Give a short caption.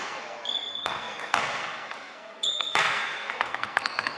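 Basketball bouncing on a hardwood gym floor: several sharp, echoing bounces, with short high-pitched sneaker squeaks on the court in between.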